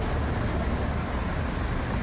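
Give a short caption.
Running noise of a moving tram heard from inside: a steady low rumble.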